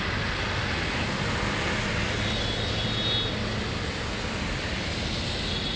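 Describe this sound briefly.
Car tyres hissing and splashing through standing rainwater on a wet road, over steady traffic noise.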